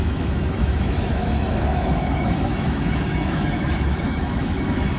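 Coal hopper cars of a freight train rolling past: a steady low rumble of steel wheels on rail.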